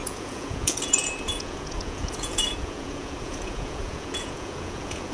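Pink roly-poly tumbler toy's chime tinkling as it is rocked and knocked about: a handful of short, bright tinkles, bunched in the first half.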